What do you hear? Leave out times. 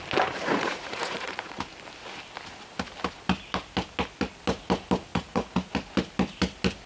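Scattered short bird chirps.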